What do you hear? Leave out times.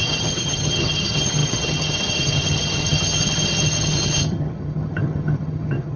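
Small DC motor shaking the gyroscope rotation table as a vibration stimulus.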